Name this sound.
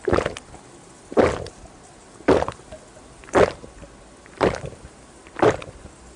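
gulping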